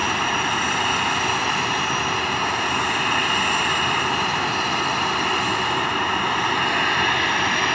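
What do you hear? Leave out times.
Turboprop aircraft engines running steadily: a constant high whine over a rushing hiss.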